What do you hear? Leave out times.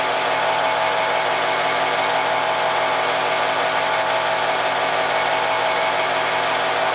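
Home-movie film projector running: a steady mechanical clatter with a constant hum, unchanging in speed and level.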